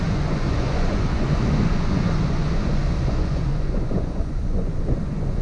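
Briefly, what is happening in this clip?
Hummer H2 driving a bumpy dirt trail, heard from a camera mounted outside on the body: a loud, steady low rumble of wind buffeting the microphone over the engine's drone.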